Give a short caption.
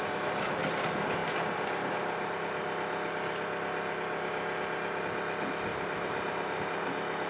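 Steady machine hum with several fixed tones throughout.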